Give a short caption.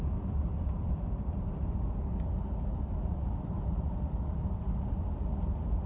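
Car driving along a road: a steady low rumble of engine and road noise heard from inside the vehicle.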